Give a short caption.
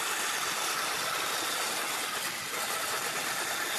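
Bandsaw running and cutting into a round of end-grain wood.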